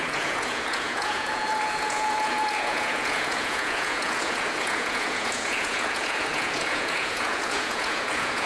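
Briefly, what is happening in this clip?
Audience applauding steadily and without a break.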